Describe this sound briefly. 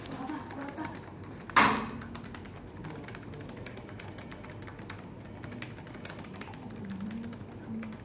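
Fast touch-typing on an HP laptop keyboard: a steady stream of quick key clicks.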